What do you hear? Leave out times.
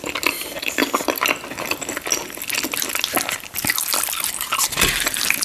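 Close-miked chewing of soft, cheesy shepherd's pie, a steady run of wet mouth clicks and smacks. Now and then a wooden spoon scoops through the food in a ceramic bowl.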